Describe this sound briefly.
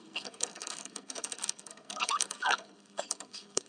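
Pipe wrench working a galvanized steel threaded pipe fitting: irregular metal clicks and scrapes with a few short squeaks, as a leaking joint on the hot-water line is tightened.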